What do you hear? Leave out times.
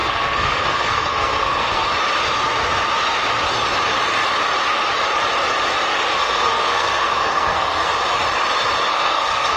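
Antonov An-225 Mriya's six Progress D-18T turbofan engines running as the aircraft taxis: a loud, steady jet roar with a high whine held at one pitch.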